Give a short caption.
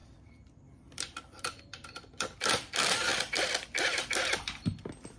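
Red cordless power tool undoing a bolt on the engine, rattling in bursts.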